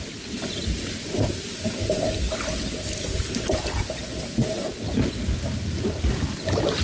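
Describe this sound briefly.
A small fiberglass boat being paddled: water splashing and dripping with each stroke, and irregular knocks of the paddle or gear against the hull.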